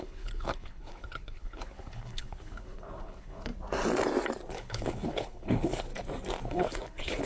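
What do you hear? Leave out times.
Close-miked chewing and crunching of food: a dense run of small wet crunches and mouth clicks.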